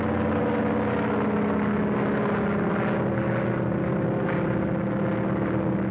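Bomber's propeller engines running in a steady drone.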